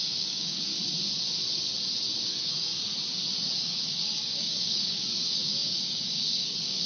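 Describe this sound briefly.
Steady high-pitched chorus of insects in the trees.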